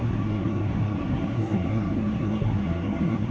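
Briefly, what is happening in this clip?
Rolls-Royce Trent 800 engines of a Boeing 777-300 running at climb power just after take-off, heard inside the cabin: a steady, loud, deep rush with a thin steady whine above it.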